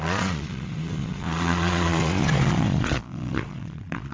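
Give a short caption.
Dirt bike engine revving.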